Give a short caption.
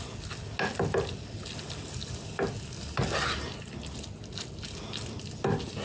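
Knife knocking on a wooden cutting board in sparse, irregular strokes, about twenty quiet knocks and taps over a faint hiss.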